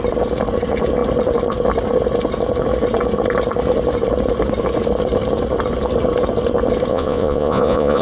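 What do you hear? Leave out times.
Thickening meat-and-bean gravy in an Instant Pot on sauté, bubbling and popping as it comes to a boil, over a steady hum.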